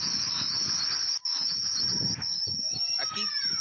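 A steady high-pitched chirring hiss over a video-call line, with faint indistinct background mumble. The audio drops out briefly about one and a half seconds in, and a voice starts near the end.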